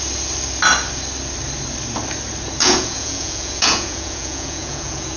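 A slotted steel ladle clinking sharply against the side of a metal kadai three times while tamarind-water gravy is stirred, over a steady hiss.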